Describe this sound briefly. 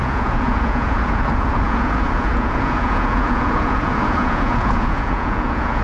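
Steady rumble of a car driving at road speed, tyre and engine noise heard from inside the car.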